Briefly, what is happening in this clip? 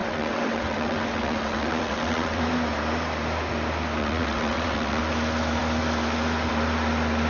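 Heavy diesel engine of a loaded logging truck working along a gravel track, a steady drone.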